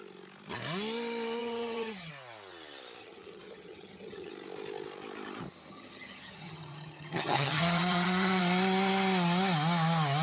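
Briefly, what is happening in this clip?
Two-stroke chainsaw cutting anjili wood.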